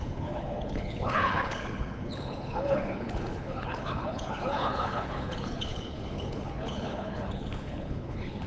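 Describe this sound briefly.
Badminton play in a large echoing sports hall: sharp clicks of rackets hitting the shuttlecock and sports shoes squeaking on the wooden court floor, with people talking now and then.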